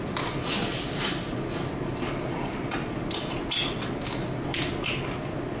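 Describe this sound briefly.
Close eating sounds: biting and chewing seasoned fried chicken and tearing it apart by hand, with irregular small crisp clicks and crunches over a steady low hum.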